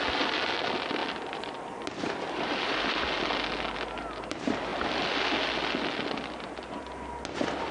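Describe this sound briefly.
Aerial fireworks display: shells bursting with sharp bangs at irregular intervals, often several close together, over a continuous noise that swells and fades.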